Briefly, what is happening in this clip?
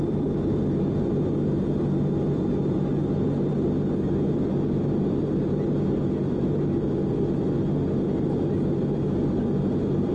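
Boeing 717's rear-mounted Rolls-Royce BR715 turbofan heard inside the cabin from a seat right beside the engine: a steady, loud jet noise with a low hum and a faint whine held on top. The plane is on its descent to land.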